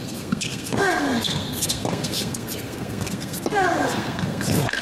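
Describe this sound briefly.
Tennis rally on an indoor court.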